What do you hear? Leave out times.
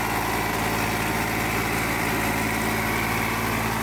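Tractor diesel engine (Eicher) running steadily under load while hauling a loaded trolley through deep mud.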